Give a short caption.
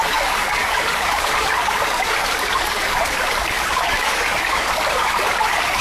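Steady running water, like a babbling stream, with an even flickering rush. It is the background layer of a subliminal affirmations track.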